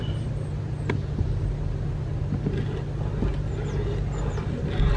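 Wooden spatula stirring milk in a metal saucepan, with faint scrapes and light clicks, over a steady low hum. A few faint high chirps come through near the start and again about four seconds in.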